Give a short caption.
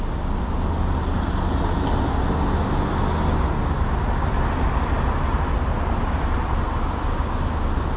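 A car being driven along a road: steady tyre and road noise with a deep, constant low rumble underneath.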